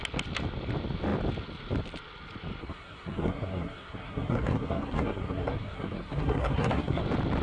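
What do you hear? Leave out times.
Wind buffeting the microphone of a camera mounted on a road-racing bicycle riding in a peloton.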